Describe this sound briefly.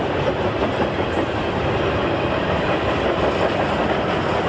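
Mixed freight train cars rolling past at steady speed: continuous wheel-on-rail noise with clickety-clack.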